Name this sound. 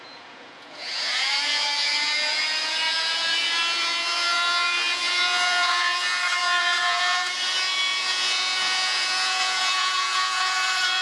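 rotary tool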